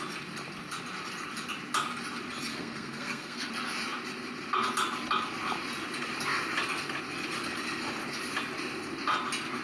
Lithuania, Vyzuonos, metallic fence
metallic fence recorded with contact mics